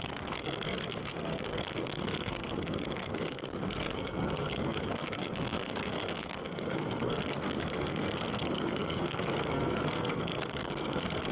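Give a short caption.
Wind rushing over the microphone of a camera carried on a moving bicycle: a loud, steady, buffeting rumble and hiss with no clear tone.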